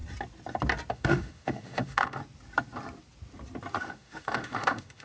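A run of irregular knocks and clicks over a low rumble, quieting near the end.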